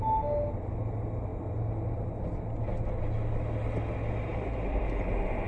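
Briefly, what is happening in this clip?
In-cabin road and engine rumble of a car at highway speed, recorded by a dashcam.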